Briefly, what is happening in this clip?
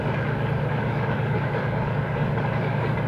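Freight train hauled by 2TE10 two-stroke diesel locomotives rolling past.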